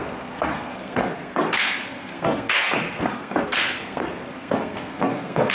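Step team stepping in unison: a rhythm of foot stomps and hand claps, about two to three beats a second, with the sharpest accents every couple of seconds.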